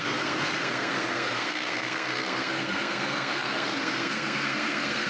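Several 500cc single-cylinder speedway motorcycle engines running flat out together as the riders race round the track, a steady, layered engine drone.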